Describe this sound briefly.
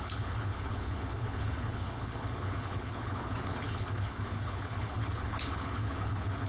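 Low steady background hum with a few faint, scattered clicks.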